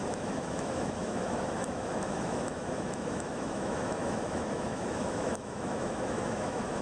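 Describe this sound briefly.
Steady rushing road and wind noise inside a car cruising at highway speed, with wind buffeting the microphone.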